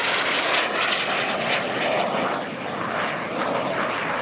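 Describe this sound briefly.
Low-flying aircraft passing through a valley on a low-level flypast.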